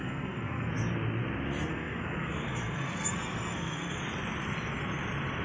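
Steady rumble of congested road traffic below: engines of vans, cars and motorcycles idling and crawling in a jam, with no single vehicle standing out.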